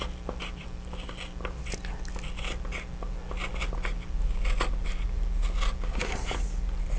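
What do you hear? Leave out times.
Hobby knife blade cutting slowly into the thin plastic fin fairing of an Estes Saturn V model rocket: a run of small ticks and crunching scrapes.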